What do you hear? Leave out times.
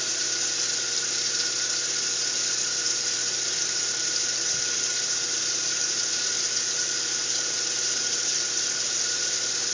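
Bathroom faucet running a thin stream of cold water into the sink.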